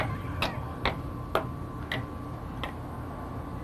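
Replica Price Is Right Showcase Showdown wheel slowing to a stop after a spin, its red pointer flapper clicking over the pegs. The clicks come further and further apart as the wheel loses speed, the last one near the end.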